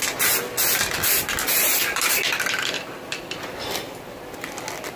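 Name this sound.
spray paint can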